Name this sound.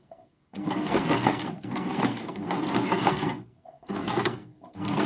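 sewing machine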